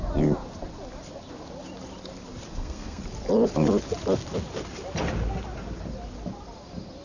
Võnnu Parish, Tartu County, Estonia - Animal farm, small pigs
visiting the animal farm with the kids
Mäksa vald, Tartu maakond, Eesti, 31 May 2013, ~12:00